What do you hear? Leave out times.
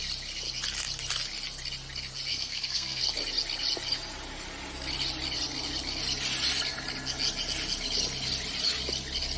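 Steady high chorus of insects.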